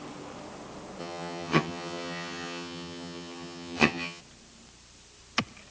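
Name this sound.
digging tool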